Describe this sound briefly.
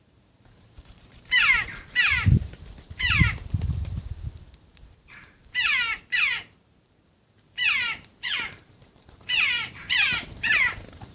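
Jackdaw calling repeatedly.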